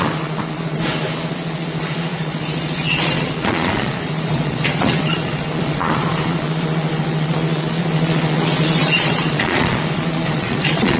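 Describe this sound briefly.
Steady low hum of a paper core (tube) making machine running, with a dozen or so irregular hollow knocks and clatters of cardboard tubes being handled.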